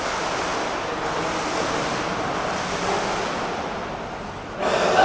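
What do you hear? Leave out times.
Water splashing from a swimmer's strokes, a steady wash of noise echoing in an indoor pool hall.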